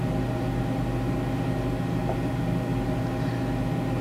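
Steady low background hum with several faint held tones and a light hiss.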